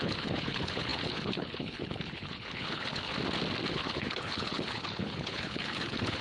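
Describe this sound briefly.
Tyres of a Lapierre electric mountain bike crunching over loose stones at speed, with wind rushing on the microphone and constant rattling from the bike on the rough track.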